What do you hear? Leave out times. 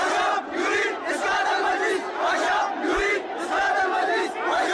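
A large crowd of protesters shouting together, loud and continuous.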